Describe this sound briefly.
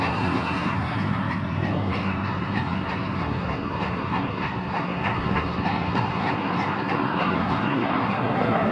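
Glenbrook, a 3-foot narrow-gauge 2-6-0 steam locomotive, running past under steam with its exhaust chuffing in a steady rhythm, steam hissing and the wheels clicking over the rail joints as it pulls a loaded passenger car along the track.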